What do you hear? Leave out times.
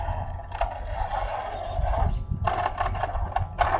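Traxxas Slash 4x4 VXL RC truck's brushless motor and drivetrain whining, its pitch rising and falling with the throttle, as the tyres scrabble over dirt.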